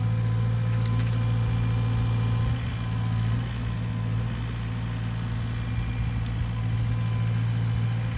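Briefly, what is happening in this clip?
Sany SY50U mini excavator's diesel engine running steadily at a constant speed, with a few short knocks and clicks.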